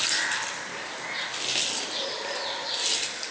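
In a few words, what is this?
eating by hand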